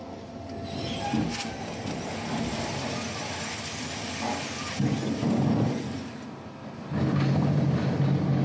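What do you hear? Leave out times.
Concrete block production line machinery running: a steady low motor hum that weakens.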